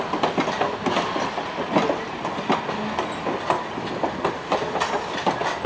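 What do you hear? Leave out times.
Vintage steel passenger coaches rolling past, their wheels clacking over the rail joints in a steady, uneven run of clicks.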